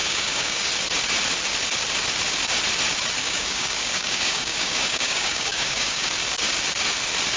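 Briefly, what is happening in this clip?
Steady background hiss of the recording, with no speech, brightest in the high range.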